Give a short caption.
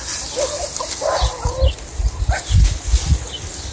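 Chickens calling faintly.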